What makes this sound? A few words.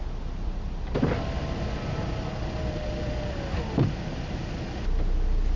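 power window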